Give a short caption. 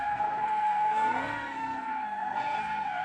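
Dodge Charger SRT Hellcat Redeye's supercharged V8 revving up and down over and over while the rear tyres squeal in a steady, wavering screech as the car spins donuts.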